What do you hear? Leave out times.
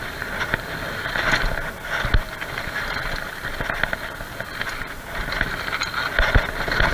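Mountain bike descending a bumpy dirt trail, picked up by the rider's action camera: a steady rushing noise with sharp knocks and clatter as the bike hits bumps.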